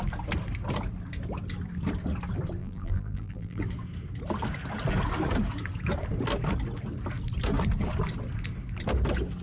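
Water lapping and slapping against the hull of a drifting boat in irregular small splashes, over a steady low hum.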